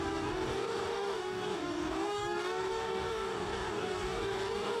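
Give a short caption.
A racing quadcopter's four RCX H1806 2400KV brushless motors spinning HQProp 5040 propellers, heard from the quad's onboard camera in flight.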